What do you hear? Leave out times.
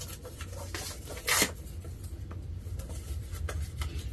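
Talon Grips grip-tape package being opened by hand: faint rustling and rubbing.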